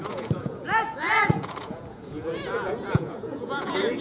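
Several high-pitched young voices shouting and calling over one another, the loudest shouts about a second in, with a few short sharp knocks.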